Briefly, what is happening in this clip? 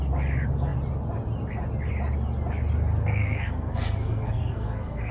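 Small birds chirping and calling on and off.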